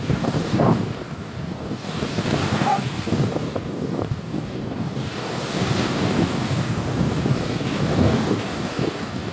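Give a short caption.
Small sea waves breaking and washing over the sand at the water's edge.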